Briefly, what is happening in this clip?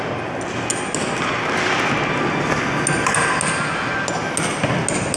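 Small hammer tapping a thin metal chisel against a stone mosaic floor.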